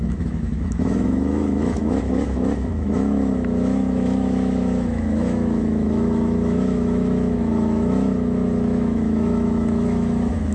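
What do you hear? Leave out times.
ATV engine running under way, its pitch rising and falling with the throttle as it rides a rough trail.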